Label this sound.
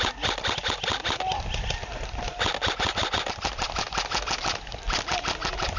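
airsoft gun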